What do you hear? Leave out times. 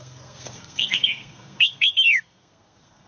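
Caged red-whiskered bulbul calling.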